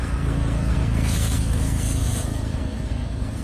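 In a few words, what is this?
background rumble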